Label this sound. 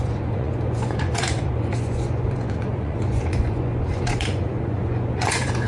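wheelchair frame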